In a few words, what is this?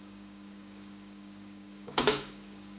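rotary switch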